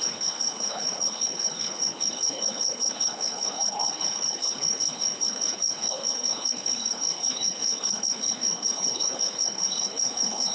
Crickets at night (2)
Crickets at night.
Location: Nono, Cordoba, Argentina.